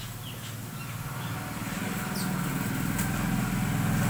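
A low mechanical hum growing gradually louder, with a few faint high chirps in the first half.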